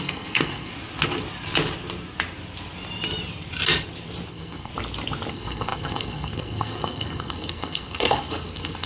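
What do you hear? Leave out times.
Crab and tamarind curry simmering in a metal kadai, with a steady low bubbling.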